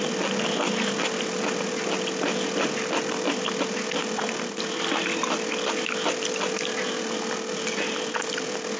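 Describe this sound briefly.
Close-miked chewing of soft masala khichdi eaten by hand, with scattered lip smacks and mouth clicks, all faint over a steady low hum.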